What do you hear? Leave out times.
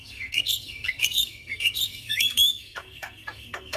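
Javan myna (jalak kebo) singing: a varied jumble of whistles, squawks and chatter.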